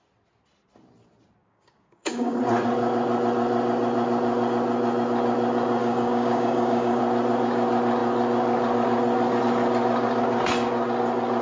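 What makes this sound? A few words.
ironworker motor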